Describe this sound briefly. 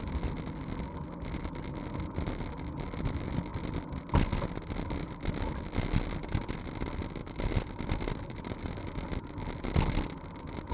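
Riding a bicycle along a trail: wind buffeting the camera's microphone over the rumble and rattle of the tyres and frame, with a few sharp knocks.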